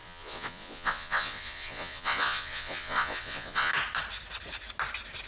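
Chalk writing on a blackboard: a string of short, irregular taps and scrapes as words are written, starting about half a second in.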